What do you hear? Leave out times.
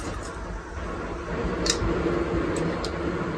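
A metal serving spoon clinking lightly against a glass serving dish a few times as fish curry pieces are spooned in and arranged.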